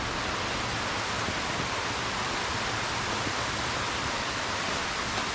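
A waterfall's falling water making a steady, unbroken rush, heard close by from the top of the falls.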